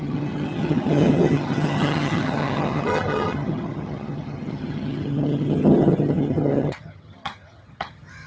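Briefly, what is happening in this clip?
Road traffic and wind noise on a bridge.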